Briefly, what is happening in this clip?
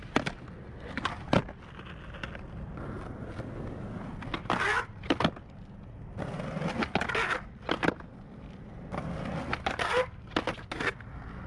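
Skateboard wheels rolling on asphalt, the rumble swelling as he pushes and rides. Over it, repeated sharp wooden clacks of the tail popping and the board landing or slapping down as flatground tricks are tried, many times, some in quick pairs.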